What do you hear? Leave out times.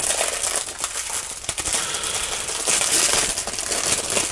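Clear plastic bag crinkling as it is pulled off a folding keyboard.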